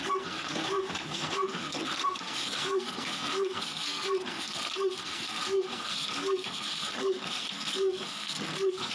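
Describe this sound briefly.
Old Ruston Hornsby diesel engine running at slow speed.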